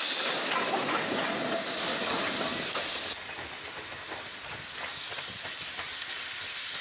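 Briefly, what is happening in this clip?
Steam locomotive letting off steam.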